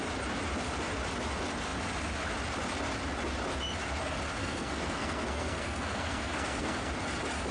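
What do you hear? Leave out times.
Freight train of tank wagons rolling past: a steady, loud run of steel wheels on the rails.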